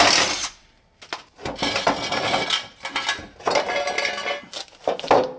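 A cordless ratchet running in short spells as it spins off the nuts that hold a pickup's running board, followed by rattling, clanks and scrapes as the metal running board is pulled free, with a sharp knock about five seconds in.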